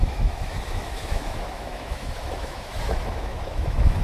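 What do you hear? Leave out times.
Wind buffeting the microphone over the rush of choppy water around a sailing catamaran under way, a loud uneven rumble.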